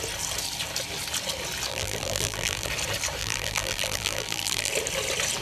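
A wet, soapy mesh dishcloth scrubbing the inside of a crock pot insert in a kitchen sink, with water sloshing: a steady wet rubbing as dried-on food and barbecue sauce are worked loose.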